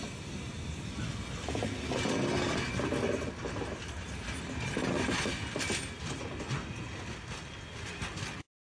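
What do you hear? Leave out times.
Chiltern Railways Class 168 'Clubman' diesel multiple unit pulling into the platform, its underfloor diesel engines giving a steady hum.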